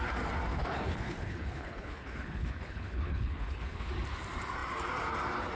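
Covered grain hopper cars of a freight train rolling past, a steady low rumble of wheels on rail.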